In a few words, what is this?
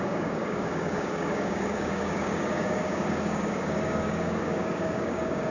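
train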